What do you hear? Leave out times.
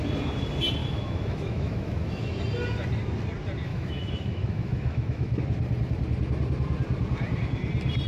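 Street traffic.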